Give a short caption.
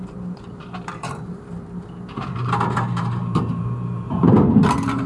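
Coins fed into an old whisky vending machine's coin slot, clicking and clinking as they drop inside.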